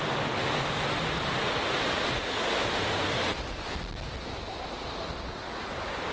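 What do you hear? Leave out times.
Ocean surf breaking and washing up a sandy beach, with wind buffeting the microphone.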